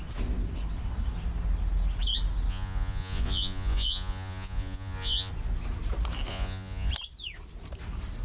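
Small aviary birds chirping, a scatter of short, quick calls over a steady low rumble. A single sharp click sounds about seven seconds in.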